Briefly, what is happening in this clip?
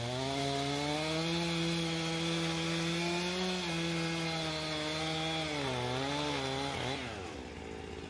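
Wood-Mizer LT35 portable band sawmill cutting through a white oak cant.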